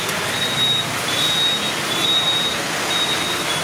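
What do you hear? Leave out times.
Steady roadside traffic noise from passing vehicles.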